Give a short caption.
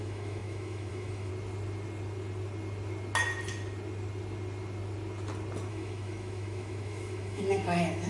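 Stainless steel pots and utensils clinking.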